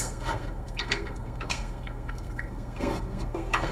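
Scattered light clicks and taps of wooden chopsticks and a wooden ladle against a pot, with soft dripping and sloshing of chicken-soup broth as it is scooped.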